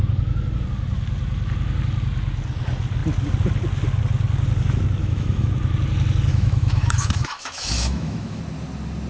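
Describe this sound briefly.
Large motorcycle engine, an Indian Challenger's V-twin, running while the bike is ridden.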